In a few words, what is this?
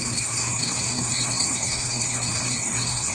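ambience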